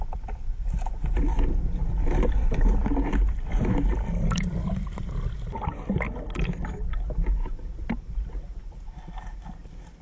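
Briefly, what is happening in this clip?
Water sloshing and gurgling around a swimmer's camera, with many small knocks and a constant low rumble.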